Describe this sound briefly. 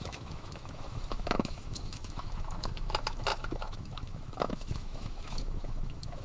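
A dog eating from a bowl, with irregular crunches and clicks, over a wood fire crackling in a stone fireplace.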